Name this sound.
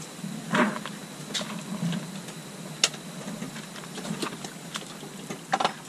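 tapping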